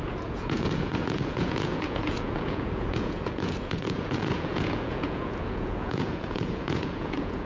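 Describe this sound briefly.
Aerial fireworks going off in a continuous barrage: many overlapping bangs and crackles, packed closely over a constant low rumble, with no pause.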